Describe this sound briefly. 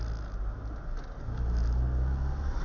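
Road and engine noise inside a car driving in city traffic, with a heavy low rumble as a bus runs close alongside.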